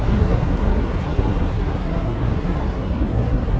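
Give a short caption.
Ocean surf washing in steadily, with wind buffeting the microphone as a low rumble.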